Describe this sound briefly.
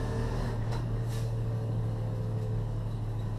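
Mercedes truck's diesel engine heard from inside the cab, pulling away through the gears: the engine note climbs and drops at each of two gear changes.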